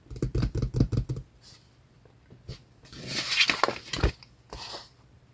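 Glossy sticker sheets being handled: a quick run of light taps as the sheets are leafed through, then a louder paper rustle as one sheet is slid out and lifted, and a short rustle just after.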